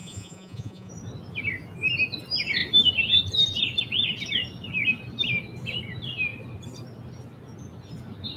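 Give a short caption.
Wild songbirds singing outdoors: runs of quick, high chirping phrases that come in several bursts with short pauses between them.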